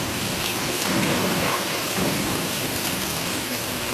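Diced onions sizzling steadily in hot oil in a metal karahi, a continuous crackling hiss with faint ticks, at the stage where they are cooked only to pink and not browned.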